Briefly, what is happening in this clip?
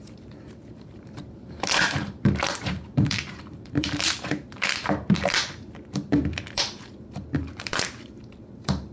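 Thick, glossy slime being handled with bare hands.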